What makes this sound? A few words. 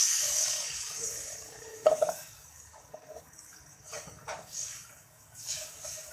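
pouring water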